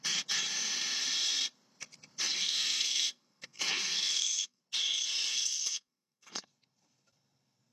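Cordless drill boring out holes in a metal ruler, running in about five short bursts of about a second each with a high, grinding whine, then stopping about six seconds in.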